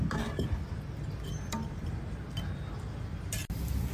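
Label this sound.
spoon and bowl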